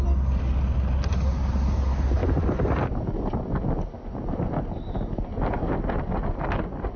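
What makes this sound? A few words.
car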